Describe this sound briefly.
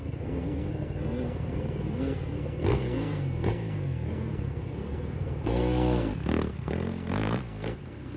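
Dirt bike engines revving hard and unevenly under load as riders climb a steep dirt hill.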